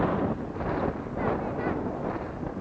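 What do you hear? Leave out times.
Strong gusty wind buffeting the microphone: a rushing noise that comes in irregular surges.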